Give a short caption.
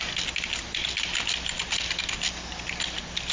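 Typing on a computer keyboard.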